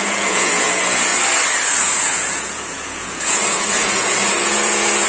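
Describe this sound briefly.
Corded electric rotary hammer drill boring into a wall, run in two spells.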